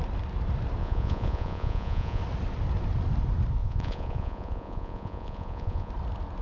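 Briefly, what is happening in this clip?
Wind buffeting and road rumble on a moving GoPro's microphone.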